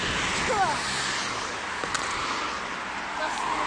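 Steady noise of road traffic and roadworks from a nearby road, with a brief sharp click about two seconds in.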